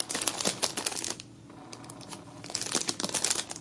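Clear plastic packaging bag around a squishy toy crinkling as a hand squeezes and handles it, in two bouts of crackling with a short lull between.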